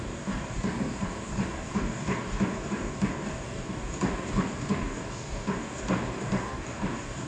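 Hand pump being worked in steady repeated strokes, with short clicks about three a second. It is pressurising the intensifier's loading tool toward 9,200 psi.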